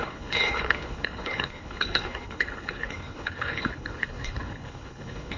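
Roasted almonds pushed with a silicone spatula out of a large glass bowl, tumbling and clicking into a small glass bowl with a faint glassy ring. The clicks are busiest over the first few seconds and thin out toward the end.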